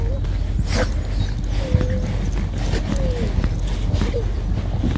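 A pug whimpering, giving about six short, thin whines that slide up or down in pitch, over the patter of footsteps on a muddy path.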